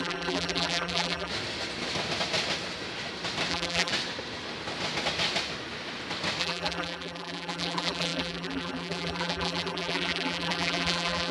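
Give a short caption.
Tank cars of a long freight train rolling past, a steady loud rumble of steel wheels on rail with a regular clickety-clack as the wheels cross rail joints.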